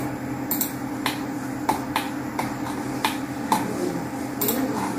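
Computer mouse clicking: sharp, irregular clicks, roughly two a second, over a steady low hum.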